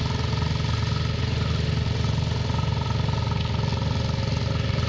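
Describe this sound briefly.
Small ride-on garden tractor's engine running steadily at a constant speed, a low, even engine note throughout.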